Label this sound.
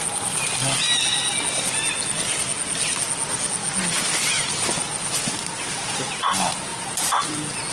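animal call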